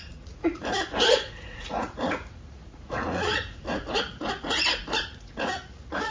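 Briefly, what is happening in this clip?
Mini pig grunting and snuffling at close range, a quick irregular run of short grunts and sniffs.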